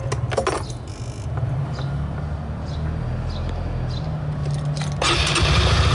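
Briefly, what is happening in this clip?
A few metallic jangles and clicks like keys.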